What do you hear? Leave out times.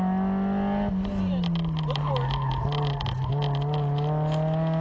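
Mazda Miata's four-cylinder engine, heard from inside the car during an autocross run, its revs climbing and dropping over and over as it accelerates between cones and lifts for turns.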